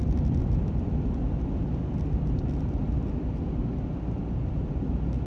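Steady low rumble of a car's engine and tyres, heard from inside the cabin, as it drives on winter tyres over a snow-packed highway.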